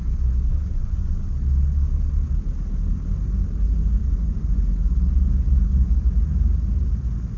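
Low, steady rumble of a car, with small rises and falls in level and no clear engine note.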